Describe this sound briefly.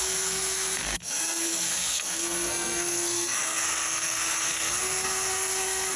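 Handheld electric power tool of the drill type running in a string of about nine short bursts. Each burst holds a steady whine and is cut by a brief click before the motor spins up again.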